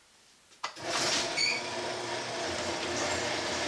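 A sharp click about a second in, then a garage door opener's motor running and the door rolling up with a steady rumble and hum. A brief high squeak or beep comes just after it starts.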